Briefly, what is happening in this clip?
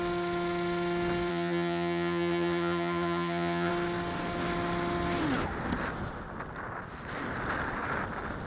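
Electric motor and propeller of a foam RC model plane, heard from its onboard camera.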